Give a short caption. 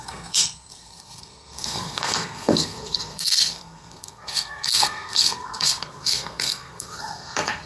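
A rubber half-mask respirator and its plastic filter cartridges being handled.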